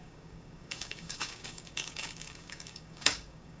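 Hands handling fishing tackle and line on a table: a run of light crinkles and clicks from about a second in, ending with one sharp click near the end.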